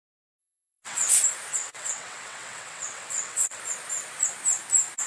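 Swiftlets chirping: short, high chirps, loosely spaced, coming thickly in the second half, over a steady hiss with a faint high whine. The sound cuts in abruptly about a second in, with a brief louder chirp just after.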